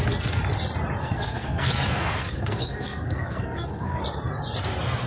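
A bird calling with short, high chirps that rise and then fall, repeated steadily about twice a second. A low rumble sits under it, strongest at the start.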